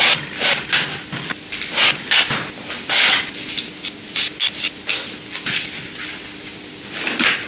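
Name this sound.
paintbrush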